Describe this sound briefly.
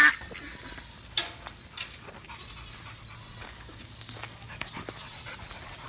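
Two dogs, a livestock guardian dog and a smaller dog, panting faintly and moving about, with scattered light clicks of footfalls.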